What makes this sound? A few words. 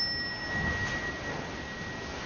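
bowl bell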